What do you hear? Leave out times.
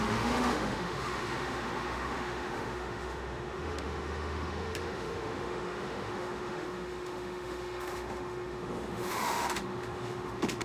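A vehicle passing by.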